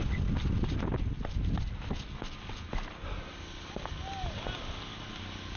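Wind buffeting a body-worn camera's microphone, which gives way about one and a half seconds in to a string of sharp, irregularly spaced clicks and knocks.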